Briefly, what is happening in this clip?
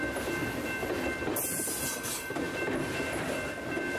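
Loaded freight cars rolling past close by.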